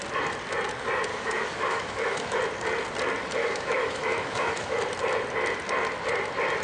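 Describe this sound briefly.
O-gauge model passenger train rolling along three-rail track.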